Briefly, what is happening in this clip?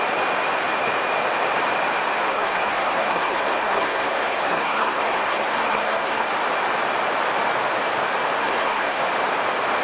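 A steady, high-pitched insect drone over the continuous rush of a nearby stream.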